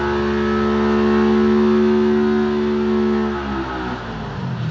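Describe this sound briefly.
2019 Polaris RS1's parallel-twin engine making a loaded dyno pull, revving up towards about 8700 rpm.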